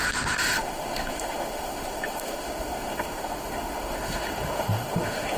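Camera dunked in pool water: a splash with a few sharp clicks in the first second, then a faint, muffled underwater hush with the higher sounds cut off, until the surrounding noise starts to come back near the end.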